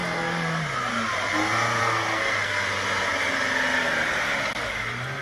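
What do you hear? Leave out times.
Suzuki Samurai 4x4 engine revving under load off-road.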